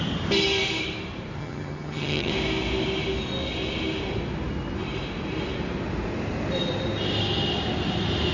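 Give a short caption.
Road traffic passing.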